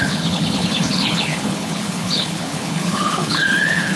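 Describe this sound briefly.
Small birds chirping and twittering on and off, in short calls, over a faint steady low hum.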